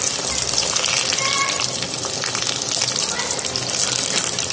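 Stuffed bitter gourds deep-frying in hot mustard oil in a steel kadhai: steady sizzling with fine crackling of the bubbling oil as the gourds go in.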